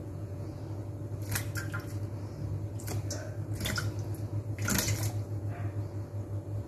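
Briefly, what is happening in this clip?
A myna bathing in a steel basin of water, dipping and fluttering so that short splashes come in quick bursts all through, a few of them louder. A steady low hum runs underneath.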